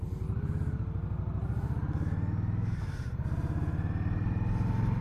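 2020 Indian Scout's 1,133 cc V-twin accelerating away from a stop, its pitch rising, dipping briefly about three seconds in, then rising again.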